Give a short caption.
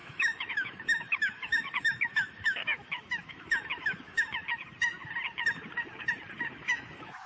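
A flock of Eurasian coots calling.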